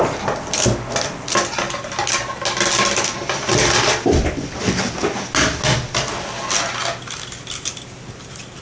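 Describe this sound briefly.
Thin laser-cut wooden slats of flexible Dukta modules clattering and clicking against each other and the wooden tabletop as they are flexed, handled and fitted together, in irregular bursts of small knocks and rattles.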